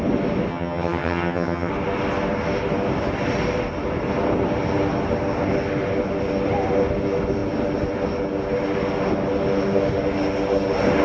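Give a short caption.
Lockheed C-130J Super Hercules's four six-bladed turboprops running as the aircraft taxis.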